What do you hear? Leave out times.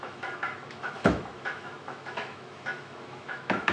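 Kitchen utensils clinking and knocking while sauce is stirred: a metal spoon tapping in a glass bowl and a wooden spatula working in a stainless-steel saucepan. The clinks come irregularly.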